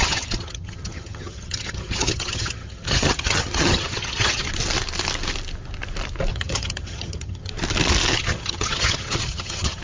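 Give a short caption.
Paper crinkling and rustling as a hamburger is slid out of its cardboard box and its white paper wrapper is unfolded by hand.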